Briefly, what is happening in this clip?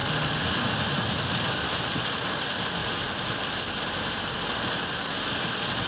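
Torrential rain drumming steadily on a car's roof and windshield, heard from inside the car as it drives through the downpour.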